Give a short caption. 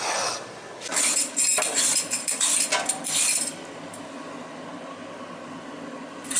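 Kitchen knife chopping peeled potatoes on a cutting board.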